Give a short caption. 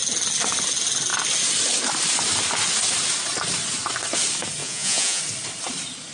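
A bundle of dry thatching grass rustling and hissing as a person carries it on their back, with footsteps and snapping twigs on dry leaf litter.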